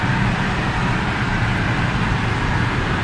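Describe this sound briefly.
Steady hum of a Boeing 757-200's cabin air-conditioning and ventilation: a few low droning tones under an even rush of air.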